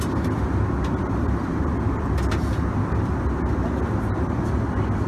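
Airbus A321 cabin noise in flight, heard from inside the cabin: the engines and airflow make a steady, even rumble. A few faint clicks sound over it.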